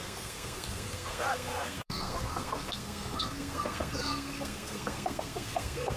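Chickens clucking in short, scattered calls, with a few brief high chirps from small birds. The sound drops out for an instant about two seconds in.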